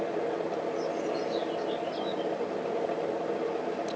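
Steady mechanical hum of a running machine, with a few faint high chirps a second or two in.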